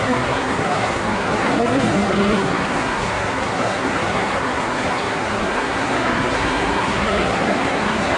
gimnazija, Maribor, Slovenia - raindrops and needles
rain from the 2nd floor of maribor's 2. gimnazija highschool building, with the mics near a row of slightly open floor-to-ceiling windows. in the background can be heard sounds coming from ignaz schick, martin tétrault, and joke lanz's turntable workshop, taking place on the other side of the building.